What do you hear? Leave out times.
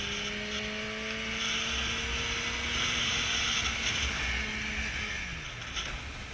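Sport motorcycle ridden fast, heard from the rider's position.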